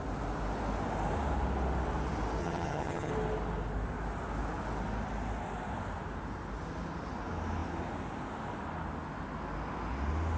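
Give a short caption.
Road traffic on a multi-lane road: cars passing close by one after another, with tyre and engine noise over a continuous low rumble.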